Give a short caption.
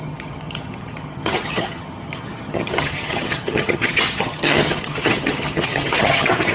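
Face-mask packaging being handled: crinkling and rustling of the masks' wrappers and their cardboard box as wrapped masks are pulled out.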